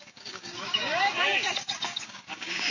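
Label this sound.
voices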